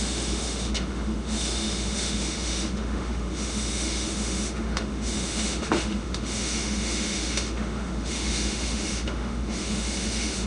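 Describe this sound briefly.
Breath blown through a drinking straw onto wet acrylic paint to push and spread it.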